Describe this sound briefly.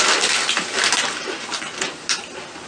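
Rapid crackling of Walkers prawn cocktail crisps being crunched while the foil crisp packet crinkles in the hands, in two stretches.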